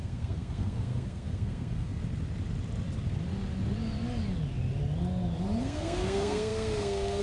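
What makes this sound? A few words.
motorcycle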